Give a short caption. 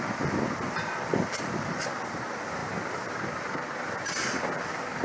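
A truck engine running with a few knocks and clicks.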